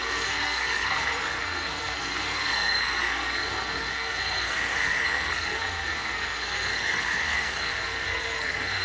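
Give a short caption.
Bissell ReadyClean 10.8 V cordless stick vacuum running steadily on a shaggy rug, a motor whine over a rush of suction.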